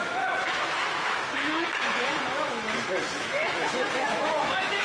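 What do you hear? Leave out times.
Ice hockey game in a rink: spectators' voices and shouts with sharp knocks of sticks, puck and bodies hitting the boards and glass.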